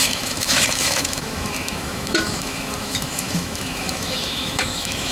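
Wood fire crackling in an earth-dug fireplace as a stick stirs the burning wood, with a flurry of small crackles in the first second, a sharp loud crack about two seconds in and another near the end.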